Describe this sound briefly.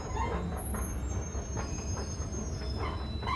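Polybahn funicular car running along its track, heard from on board.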